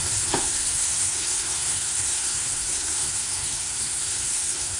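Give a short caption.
Onions and tomato paste sizzling in butter and oil in a pressure cooker while being stirred with a wooden spoon, which knocks against the pot a few times.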